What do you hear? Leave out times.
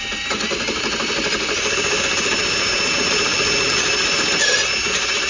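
Cordless drill with a 17/32-inch bit boring through a Jeep's fender sheet metal.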